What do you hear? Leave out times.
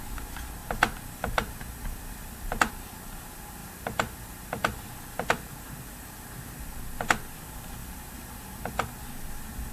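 Scattered sharp clicks of a computer mouse, some in quick pairs, as parts are picked and placed in a schematic program, over a low room hum.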